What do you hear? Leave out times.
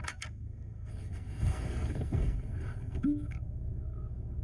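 Objects handled inside a car: a plastic shaker bottle set into place and the camera picked up and adjusted, giving a scattering of sharp clicks and knocks with some rustling, over a steady low hum.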